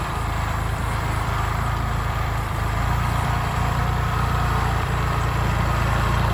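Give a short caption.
Kubota L3901 compact tractor's three-cylinder diesel engine running steadily while the tractor moves the log splitter on its receiver hitch.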